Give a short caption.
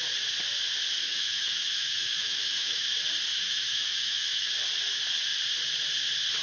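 Steady, high insect chorus droning without a break. A few soft water splashes come from macaques moving in the water later on.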